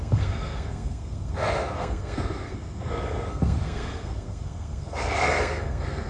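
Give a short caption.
A man breathing hard through a set of walking dumbbell lunges.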